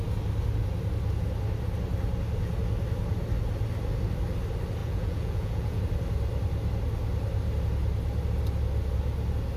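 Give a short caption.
Steady low rumble inside a moving car's cabin at highway speed: road and wind noise from driving through a strong-wind dust storm.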